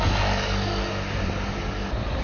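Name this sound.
street traffic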